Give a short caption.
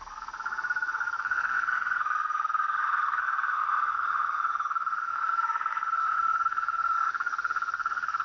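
A dense chorus of frogs and toads calling, many overlapping trilling calls merging into a steady, high-pitched drone, with short separate chirps from other frogs standing out several times.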